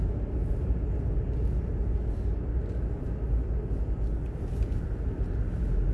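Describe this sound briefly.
A car driving along a narrow paved road: a steady low rumble of engine and tyres.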